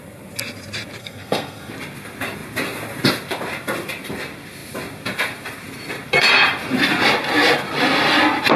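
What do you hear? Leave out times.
Workshop handling noise.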